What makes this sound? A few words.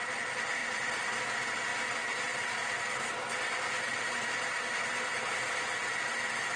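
lathe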